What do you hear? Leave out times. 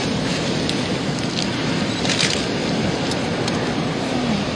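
Steady rushing noise of wind and surf on a sea turtle nesting beach.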